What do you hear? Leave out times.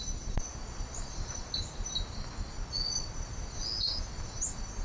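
A steady, high-pitched chorus of night insects.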